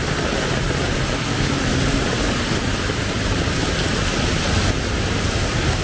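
Heavy rain falling in a steady, loud downpour, with a low rumble underneath.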